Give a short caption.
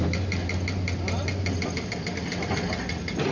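Komatsu PC210 hydraulic excavator's diesel engine running steadily as it dumps soil into a tipper truck and swings back to dig.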